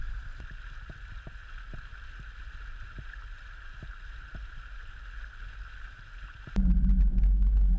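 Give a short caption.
Sailboat moving through water: water rushing and splashing past the hull with wind rumble on the microphone and a steady high hum.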